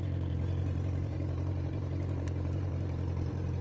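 International Harvester B414 tractor's 2.3-litre four-cylinder gasoline engine running steadily at constant speed while the tractor tows a log on a strap.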